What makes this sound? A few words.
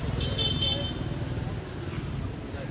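motorcycle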